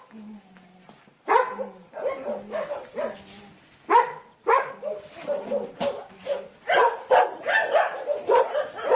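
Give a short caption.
Several dogs barking in short, repeated barks.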